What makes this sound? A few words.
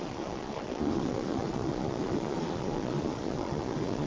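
river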